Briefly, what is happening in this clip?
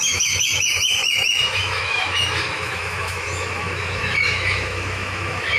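Birds calling.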